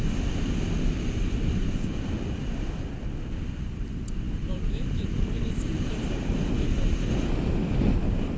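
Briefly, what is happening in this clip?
Wind buffeting an action camera's microphone in paraglider flight.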